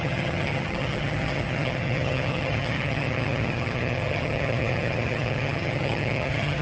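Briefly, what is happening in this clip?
Spra-Coupe self-propelled sprayer's engine running steadily as the sprayer creeps forward, a low, even engine note.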